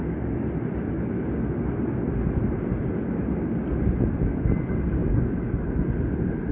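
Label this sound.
background noise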